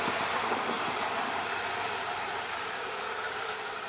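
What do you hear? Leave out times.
Diesel-hauled passenger train running past.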